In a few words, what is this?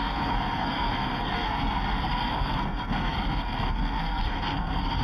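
vehicle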